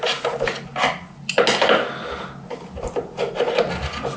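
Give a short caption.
Screwdriver clicking and scraping in the plastic depth-adjustment inserts of a Grohe SmartControl thermostat's push-buttons. It makes a run of short, irregular clicks and rubs as the press depth of the buttons is being set.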